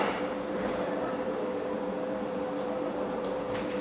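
Steady machine hum with one constant mid-pitched tone over a few lower ones, unchanging throughout, with faint brief hisses about half a second in and just before the end.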